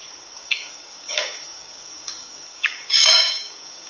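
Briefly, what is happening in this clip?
Tableware on a table.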